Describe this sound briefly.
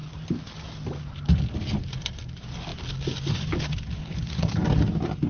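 Handling noise as a chum pot is made ready: the plastic wrapping of a chum pack rustling as it is cut open with a knife, with knocks and scrapes of gear against a bucket and the boat.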